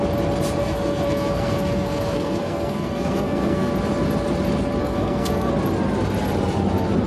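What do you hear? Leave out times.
Cab sound of an EMD GP9 diesel-electric locomotive working under power: the 16-cylinder 567 diesel running loaded with the traction motors drawing current, a steady din with a whine on top.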